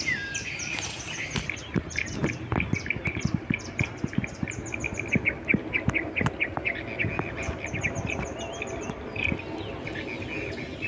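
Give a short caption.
Outdoor ambience of several birds chirping and calling.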